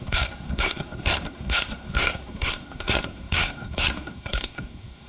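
Ratchet wrench clicking as its handle is swung back and forth, about four clicks a second, tightening the threaded cap on an engine crankcase's oil pressure control valve; the clicking stops about four and a half seconds in as the cap is snugged down.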